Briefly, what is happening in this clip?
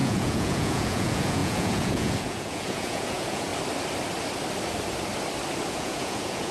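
Waterfall rushing steadily, with low gusts of wind on the microphone now and then.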